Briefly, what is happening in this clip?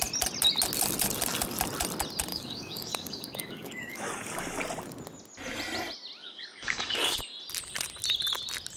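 Birds chirping over a quick run of small clicks and taps.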